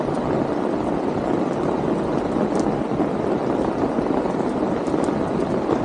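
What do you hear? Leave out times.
Steady rain falling, an even dense patter with scattered sharper drop ticks.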